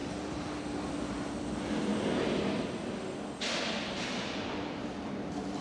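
Factory-floor noise: a steady machinery hum under a constant noisy wash, with a sudden loud burst of hissing noise about three and a half seconds in that dies away within half a second.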